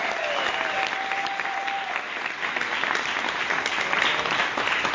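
Wedding guests applauding, a dense steady clapping from a roomful of people, with one long held tone over it that stops about two seconds in.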